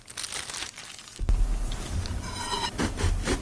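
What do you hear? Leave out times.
Paper bread bag crinkling as a loaf is taken out.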